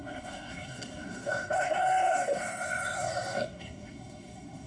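Rooster crowing: one long, drawn-out crow of about two seconds that dips in pitch at the end, overlapping a fainter call that starts about a second earlier.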